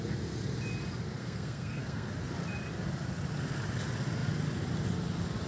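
A motor vehicle engine running steadily, with three short high beeps about a second apart in the first three seconds.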